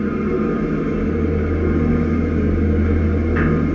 Auf dem Kiewitt, Potsdam, Deutschland - Auf dem Kiewitt, Potsdam - Contact mic at the railing of the bridge
A contact mic is attached to the handrail of the bridge, recording steps of people on the bridge as well as passing trains. Recorded during the workshop ›Listening to the Environment‹ with Peter Cusack at ZeM – Brandenburgisches Zentrum für Medienwissenschaften, Potsdam.
[Piezo mic made by Simon Bauer/Sony PCM-D100]
Potsdam, Germany